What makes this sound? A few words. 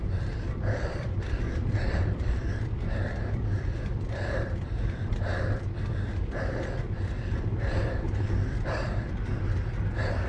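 breathing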